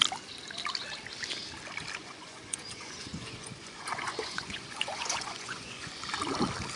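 Water sloshing and trickling around a person wading waist-deep through shallow floodwater, with small irregular splashes that grow a little louder in the middle and near the end.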